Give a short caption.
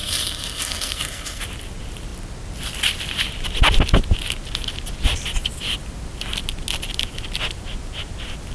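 Close-up scratching and rustling on a trail camera, the sound of a fisher pawing at it.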